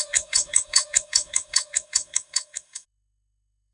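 Rapid ticking, about five evenly spaced ticks a second, growing fainter and stopping about three seconds in, over a faint steady tone.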